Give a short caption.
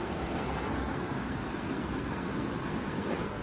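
Steady outdoor rushing noise with no speech.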